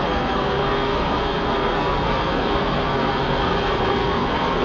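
Subway-station escalator running while it is ridden: a steady mechanical drone with a faint constant hum.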